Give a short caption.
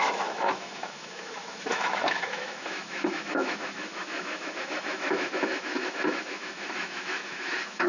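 A 6-foot metal stud used as a screed, sliding and scraping across wet concrete and along the metal form edges while the floor is levelled.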